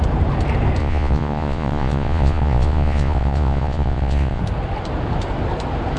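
A jump rope clicking against the ground with each turn, about three times a second, over a steady low rumble.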